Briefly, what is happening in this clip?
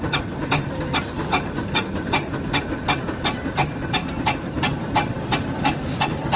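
Steam traction engine on the move.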